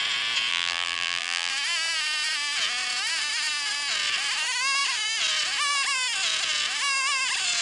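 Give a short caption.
Gasoline chainsaw cutting into a square timber beam, running at high revs with its pitch wavering up and down as the chain bites into the wood.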